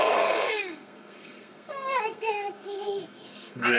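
A toddler's loud, high-pitched gleeful squeal that falls in pitch at its end, followed by a few shorter babbled vocal sounds.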